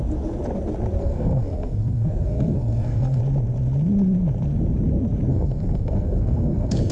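Low, steady rumble of wind and ride noise on the microphone while a Super 73 electric bike is being ridden. A low hum wavers up and down in the middle, and a few sharp clicks come near the end.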